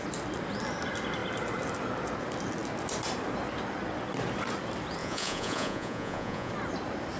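A few short snips and rustles as scissors cut open a new book's wrapping, with a quiet room behind. The loudest click comes about halfway through.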